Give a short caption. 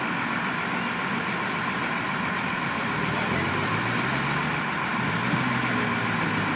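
A vehicle engine running steadily, its pitch rising and falling a few times early on as it is revved.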